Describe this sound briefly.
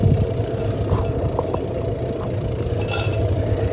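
Bicycle being ridden on asphalt: a steady hum and rumble from the rolling tyres and drivetrain.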